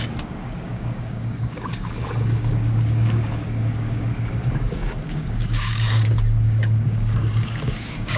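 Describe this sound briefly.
Boat motor running at idle, a low steady hum that fades and comes back, with three short hissing bursts.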